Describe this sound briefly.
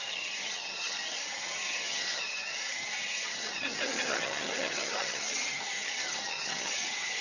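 Electric drill running with a bit boring a row of holes through a pine board, its motor whine dipping briefly in pitch several times as the bit bites into the wood.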